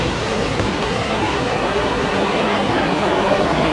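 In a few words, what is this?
ocean surf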